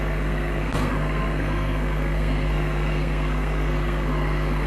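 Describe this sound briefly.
Low, steady electrical mains hum from the microphone and PA system.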